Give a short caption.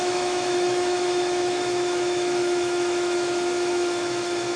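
Vitamix blender motor running to blend a smoothie.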